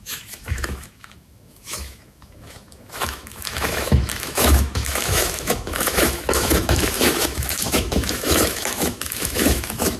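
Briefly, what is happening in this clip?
Thick glossy slime mixed with foam beads being squeezed, stretched and kneaded by hand, giving a dense run of small clicks, pops and sticky tearing sounds.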